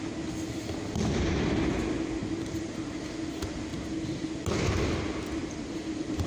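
Two aikido breakfalls, a body slapping down onto tatami mats about three and a half seconds apart. Each impact echoes and fades slowly in a large sports hall.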